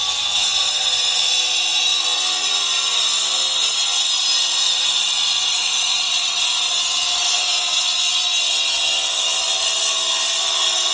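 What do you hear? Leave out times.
Milwaukee M18 Fuel 9-inch cordless cutoff saw with a Milwaukee segmented diamond blade, wet-cutting a concrete paver slab. It gives a steady high-pitched whine at full speed, dipping slightly in pitch now and then as the blade is pushed through the cut.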